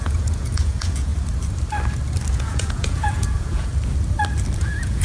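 Oysters cooking in their shells on a charcoal grill, crackling with scattered sharp ticks and two louder snaps about half a second in as their liquid boils out. Short honk-like squeaks recur every half second or so from about one and a half seconds in.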